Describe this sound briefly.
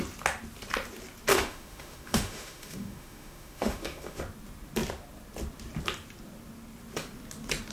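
Fluffy pink slime made with body lotion being kneaded, stretched and squeezed by hand, giving irregular wet clicks, crackles and pops as it folds over itself.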